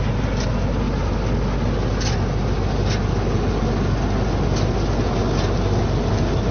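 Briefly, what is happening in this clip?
Punni combine harvester running while it cuts soybean: a loud, steady engine and machinery drone.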